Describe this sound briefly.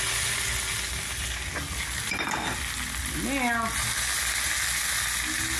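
Eggplant and mushrooms sizzling in hot olive oil in a stainless steel skillet.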